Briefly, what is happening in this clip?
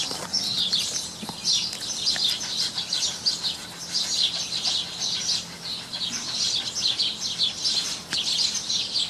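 Birds chirping in a continuous, dense, high-pitched chorus.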